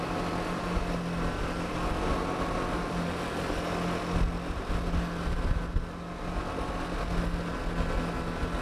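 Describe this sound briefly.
Quad bike (ATV) engine running at a steady cruising speed, its note holding nearly level, with wind rumble on the microphone.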